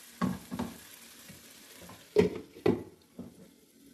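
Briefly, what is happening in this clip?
Beef pieces sizzling in a non-stick frying pan while a spatula turns them and knocks against the pan.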